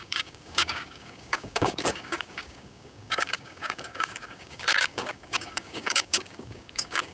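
Irregular metallic clinks and short rattles of steel tools and parts as the flywheel's centre bolt and washer are fitted and tightened with a torque wrench.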